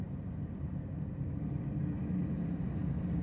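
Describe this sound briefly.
Scania DSC9 310 hp straight-six diesel engine of a 1999 Scania L94UB bus running steadily under way, heard inside the passenger cabin over tyre and road noise.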